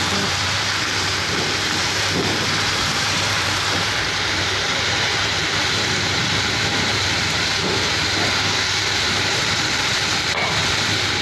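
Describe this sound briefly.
Yardlong beans and potato pieces frying in oil in a wok.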